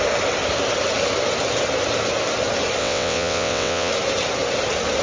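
Heavy rain, with water overflowing a roof gutter and pouring off the eave in many streams onto the ground: a steady, even rush of falling water.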